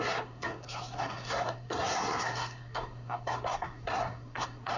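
Seasoning being shaken from a shaker into a pan of gravy: irregular light clicks and short rattling hisses, the longest a little over one and a half seconds in, over a steady low hum.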